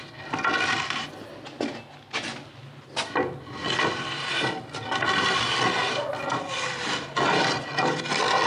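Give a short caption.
A mason's straightedge scraped in repeated strokes over fresh cement render on a wall, cutting off the excess so the patch lies flush with the old plaster.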